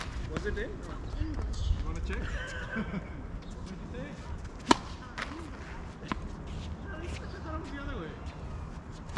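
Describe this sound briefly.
Tennis balls struck by racquets and bouncing on a hard court during a doubles point.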